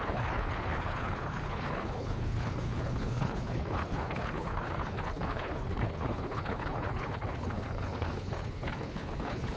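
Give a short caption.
Honda CBR500R's 471cc parallel-twin engine running at road speed, its note shifting a little with the throttle, under heavy wind noise on the microphone.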